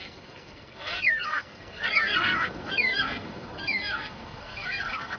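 Cockatoos calling: a run of about six short, creaky, wavering calls, one after another, starting about a second in.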